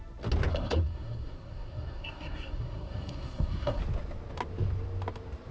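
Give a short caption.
Low steady hum from a DAF CF rigid truck.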